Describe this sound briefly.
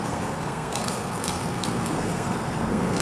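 Prefilled communion cup having its thin plastic seal peeled off the juice section.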